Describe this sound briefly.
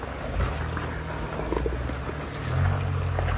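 Wind buffeting the microphone in gusts over the low rumble of a Jeep Wrangler's V6 engine crawling slowly down a rocky, muddy slope.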